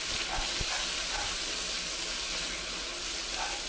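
Cubed potato and taro sizzling steadily in hot oil in a kadai.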